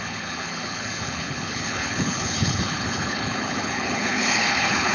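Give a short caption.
SKPL's SN84 diesel multiple unit departing and running past, its engine droning under the rumble of the wheels on the rails.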